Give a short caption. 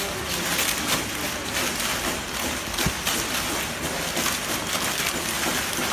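Plastic bags full of PET punnets rustling and crinkling as they are handled and packed into a cardboard box.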